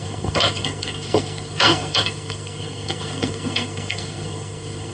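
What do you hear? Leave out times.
Raccoon handling a bowl in a stainless steel sink: irregular small clicks, taps and knocks of paws and bowl against the sink.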